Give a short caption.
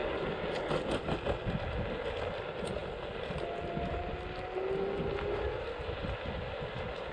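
Motor scooter riding along a road, its engine running under heavy wind buffeting on the microphone.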